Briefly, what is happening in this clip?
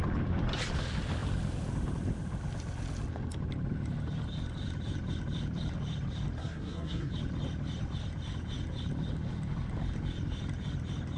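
Wind rumbling on the microphone aboard a small boat.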